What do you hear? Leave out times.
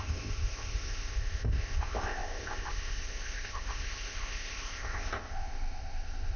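Compressed air from a leak-down tester steadily hissing and huffing out of a Subaru EJ251 flat-four's crankcase, with cylinder four at top dead center. The air is leaking past the piston, which the owner takes for a cracked piston.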